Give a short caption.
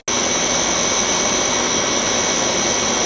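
Steady night-time background hiss with a constant high-pitched tone running through it, and no thunder heard from the lightning.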